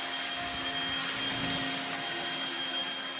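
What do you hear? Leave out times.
Stihl BGA 57 battery-powered leaf blower running steadily at full speed, a motor whine over the rush of air.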